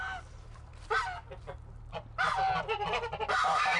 Geese are shouting when seeing us. This makes children scream too. The white goose is particularly painful ! Yeerk !